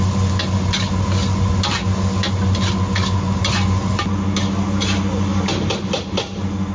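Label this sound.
wok and ladle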